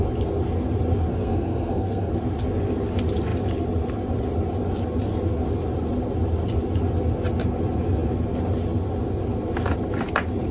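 A steady low rumble, with faint scattered clicks and rustles of tweezers handling small paper cutouts.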